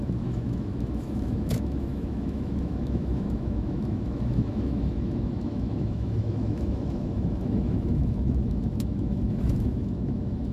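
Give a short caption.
Steady low rumble of a car's engine and its tyres on a wet road, heard from inside the cabin, with a few faint ticks.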